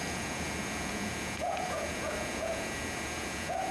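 Several short animal calls, a quick run of four or five about one and a half seconds in and one more near the end, over a steady hiss.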